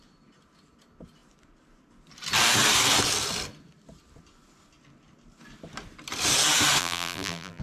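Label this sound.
knitting machine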